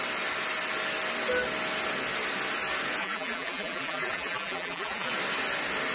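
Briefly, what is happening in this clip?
Corded handheld vacuum cleaner running steadily: an even motor whine with a thin high tone over it.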